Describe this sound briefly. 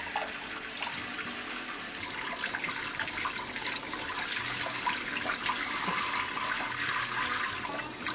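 Kitchen tap running steadily, its stream splashing onto raw chicken pieces and into a stainless steel sink as hands rinse the meat.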